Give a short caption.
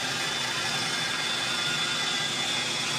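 Bandsaw running and resawing a thick board fed along the fence, with a used, slightly dull 3-teeth-per-inch hook blade; a steady, even noise of the cut.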